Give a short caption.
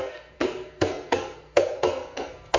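Hands tapping and slapping on a granite countertop in a quick, uneven run of a dozen or so sharp taps.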